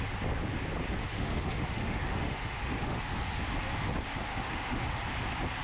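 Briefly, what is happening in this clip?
Wind buffeting the microphone of a camera on a bicycle ridden at race speed: a steady, loud rushing noise with a heavy, fluttering low rumble.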